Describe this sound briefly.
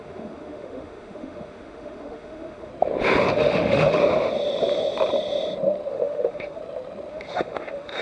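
Underwater sound picked up by a camera in its housing: a steady low hum.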